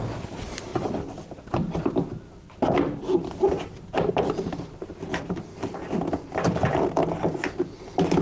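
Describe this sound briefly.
Plastic fan cover of a tumble dryer being fitted back over the motor fan: irregular knocks, clicks and rubbing of plastic against the dryer's housing as it is pushed and worked into place.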